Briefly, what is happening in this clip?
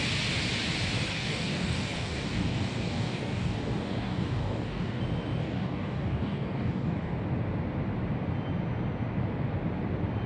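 Line 8 electric subway train at the platform.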